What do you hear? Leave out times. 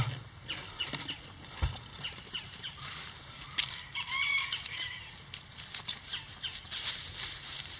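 Chickens foraging in dry leaf litter: irregular rustling and scratching, with a few short, soft clucks now and then.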